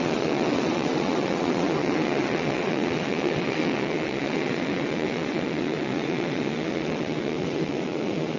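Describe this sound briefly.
Steady rushing noise of surf, with wind; it swells a little now and then.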